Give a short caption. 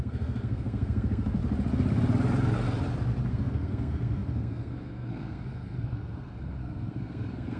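Supermoto motorcycle engine running on a gravel track.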